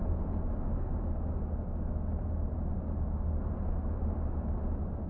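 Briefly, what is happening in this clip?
Scania K124 coach's diesel engine running steadily with road and tyre noise, heard from inside the driver's cab as a constant low drone.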